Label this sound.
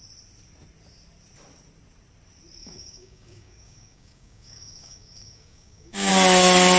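chainsaw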